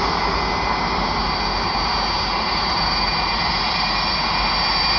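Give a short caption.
Boeing 757 freighter's two jet engines whining steadily at low taxi thrust.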